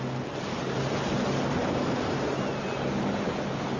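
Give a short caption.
Waves surging and breaking in rough water, with wind on the microphone. Under it a boat engine runs with a steady low hum.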